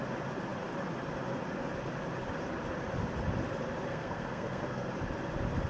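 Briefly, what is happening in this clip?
Steady hum of a running machine.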